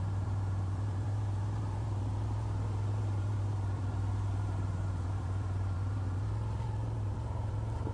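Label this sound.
ATV engine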